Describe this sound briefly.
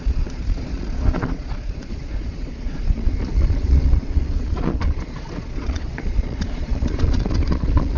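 Downhill mountain bike rolling fast over a rocky trail, its tyres, chain and frame giving off a run of sharp knocks and rattles as it hits rocks, over a constant heavy rumble of wind buffeting the microphone.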